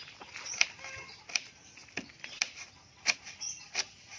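Kitchen knife chopping saba banana peel on a plastic cutting board: about six sharp, irregularly spaced taps of the blade on the board.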